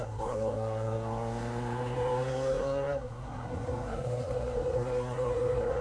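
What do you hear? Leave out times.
Yamaha XJ6's inline-four engine through a straight-pipe 4-into-1 exhaust, heard from the rider's seat.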